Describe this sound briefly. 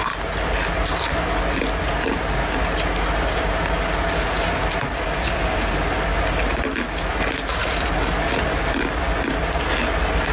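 Chunks of freezer frost being bitten and chewed: many short, crisp crunches in irregular runs, over a steady low hum.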